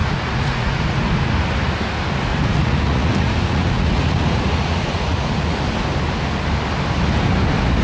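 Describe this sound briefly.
Small waves washing onto a sand beach, a steady surf hiss, with wind rumbling on the microphone.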